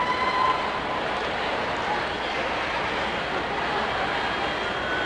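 Steady murmur of a large indoor crowd waiting before a performance: an even wash of many distant voices with no single voice standing out. It starts abruptly as the recording begins.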